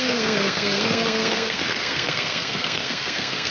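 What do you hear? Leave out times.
Heavy rain falling steadily on a dirt lane, trees and foliage.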